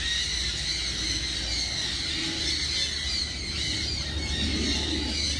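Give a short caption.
A dense, steady chorus of many birds chirping high and continuously, with a low rumble underneath.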